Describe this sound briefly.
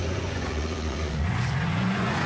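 Rock race buggy's engine working under load on a rocky hill climb.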